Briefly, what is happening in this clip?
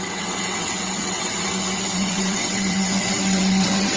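Twin WAG-7 electric locomotives approaching and passing close by at the head of a goods train.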